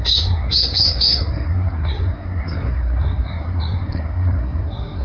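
Wild songbirds calling in woodland: a burst of four loud, sharp chirps about half a second in, then softer, scattered chirps, over a steady low rumble.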